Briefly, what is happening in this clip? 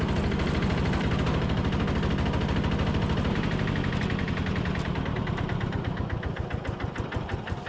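Old rubber-tracked crawler carrier driving through snow, its engine running under load with a rapid, even firing clatter.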